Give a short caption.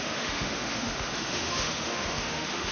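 Meat sizzling on a flat-top griddle, a steady hiss like rain, with faint voices in the background.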